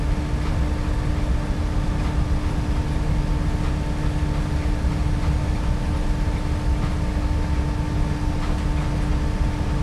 Oldenburg, at the river Hunte, large animal food factory drone
(Sony PCM D50, DPA4060)